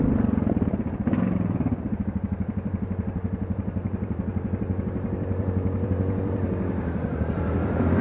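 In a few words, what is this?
engine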